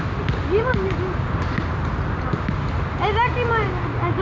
Krupp-Park, Berthold-Beitz-Boulevard, Essen, Deutschland - essen, thyssen-krupp park, soccer playground
Im neu eingerichteten Thyssen-Krupp Park an einem Ballspielplatz. Der Klang von fussballspielenden Kindern. Im Hintergrund Fahrzeuggeräusche.
Inside the new constructed Thyssen-Krupp park at a ball-playground. The sound of children playing soccer. In the distance motor traffic.
Projekt - Stadtklang//: Hörorte - topographic field recordings and social ambiences
Essen, Germany, 19 April, 15:30